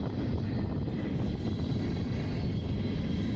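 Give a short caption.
Freight train cars (tank cars, covered hoppers and boxcars) rolling past: a steady rumble of steel wheels on rail, with faint high ringing tones over it.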